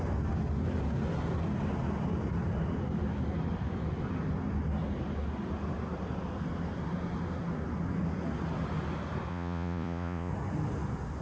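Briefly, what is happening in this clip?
Passenger train running past on the tracks, a steady low rumble that slowly dies away as it recedes.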